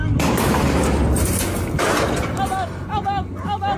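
Loud clanging and clattering of a steel rodeo bucking chute as a bull bursts out of it, with two heavy crashes about a second and a half apart. Short high-pitched calls follow in the last second and a half.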